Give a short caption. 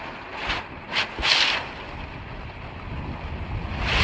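Hail and heavy rain pelting a corrugated roof as a steady hiss.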